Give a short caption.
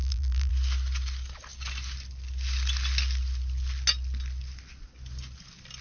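Steel beaver-trap hardware clinking and rattling as it is handled and set, in repeated bursts of sharp metallic clinks.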